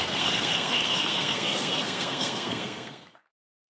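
A flock of parakeets calling together at a dusk roost: a dense chorus of many short, shrill, overlapping calls. It fades out a little over three seconds in.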